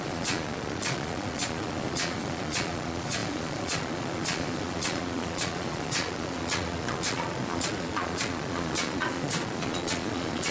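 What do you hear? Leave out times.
Steady engine-room machinery noise aboard a container ship.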